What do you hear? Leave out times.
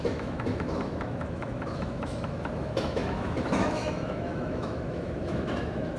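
Steady background hum with scattered light clicks and knocks.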